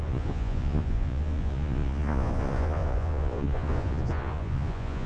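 Strong wind buffeting the microphone, over the wash of choppy surf breaking on the rocks.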